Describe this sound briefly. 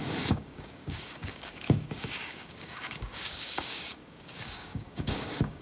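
Dry paper scraping and rustling from a cardstock pop-up card as its pull tab is slid, folding the paper inn and popping it back up to lock the card flat. There are about four short scraping slides and a couple of sharp taps of card.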